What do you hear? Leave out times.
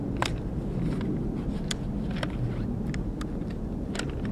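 Sharp plastic-and-metal clicks of a tripod's leg locks and joints being worked.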